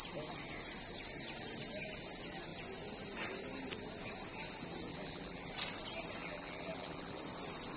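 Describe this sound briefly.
High-pitched insect chorus, a dense, unbroken steady drone that does not vary.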